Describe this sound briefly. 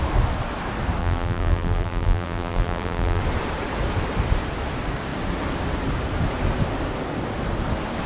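Lake Michigan waves washing onto the shore below the bluff, a steady surf noise, with wind gusting on the microphone.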